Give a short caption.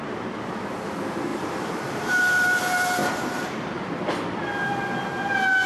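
A Great Western Railway HST's Mark 3 coaches rolling slowly past on departure, the wheels squealing against the rails in high, ringing, wavering tones.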